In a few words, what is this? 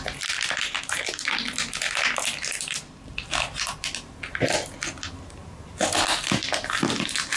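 plastic bag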